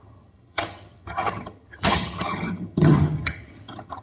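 A flat metal pry spatula and a small brush being set down and handled on a hard tabletop: four sharp clacks about a second apart, each with a short rattle, then two light taps near the end.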